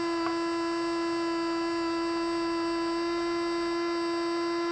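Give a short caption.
Small electric water pump on an RC fire truck running with a steady whine while it pumps pond water out through the nozzle.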